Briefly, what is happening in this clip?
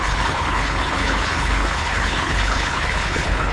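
Steady low rumble of a vehicle engine running, with a faint steady hum over it.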